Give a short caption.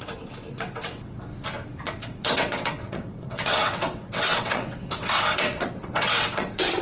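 Nuts being threaded and tightened onto bolts through a steel housing with a socket wrench. Faint small clicks and metal rattles.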